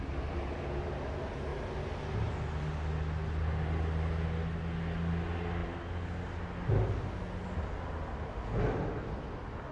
Moscow, Shipilovskiy pr. - Morning, Street Cleaning
Street cleaning, Street traffic